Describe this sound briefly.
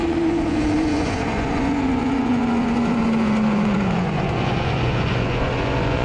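Honda CB500 parallel-twin engine heard from an onboard mic at track speed, its revs climbing and falling as the rider accelerates, brakes and changes gear, over steady wind and tyre noise.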